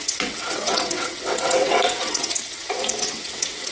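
Egg-coated shami kebabs (chicken-and-lentil patties) shallow-frying in hot oil in a flat pan: a steady sizzle with scattered crackling pops, while a metal spatula is worked under the patties to turn them.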